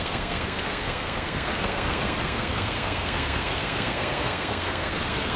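Snow avalanche sliding down a mountainside: a steady, deep rushing noise.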